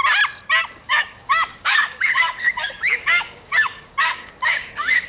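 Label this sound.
dog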